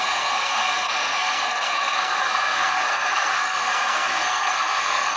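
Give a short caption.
Electric heat gun running steadily on its low setting, blowing hot air over the tops of freshly poured lip balm tubes to remelt them so the divots fill in.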